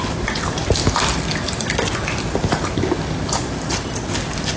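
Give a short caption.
Welsh corgi eating chunks of raw tuna: faint, soft wet chewing and lip-smacking clicks, scattered and irregular.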